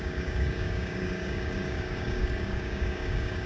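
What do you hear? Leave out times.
A steady motor hum, with a few faint steady tones over an uneven low rumble.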